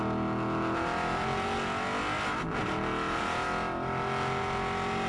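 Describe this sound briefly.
Aston Martin Vantage GT4's V8 engine heard from inside the cabin, accelerating hard with its pitch climbing and dropping at several upshifts.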